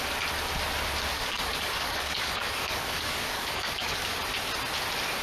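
Steady rain falling during a thunderstorm, with scattered louder drops ticking at irregular moments.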